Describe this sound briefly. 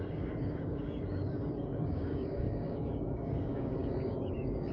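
Many gulls calling at once at a roost, a constant chatter of short, high, overlapping calls, over a steady low rumble.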